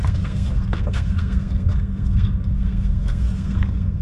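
A fork scraping and tapping against a bowl with small, irregular clicks, along with quiet chewing. A low steady hum runs underneath.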